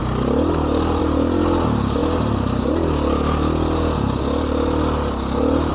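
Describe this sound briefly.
Dirt bike engine under way, the note rising and falling again and again as the throttle is opened and rolled off.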